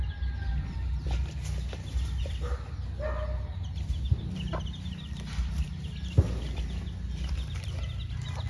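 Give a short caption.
White Kelso gamefowl hen clucking with her chicks peeping around her.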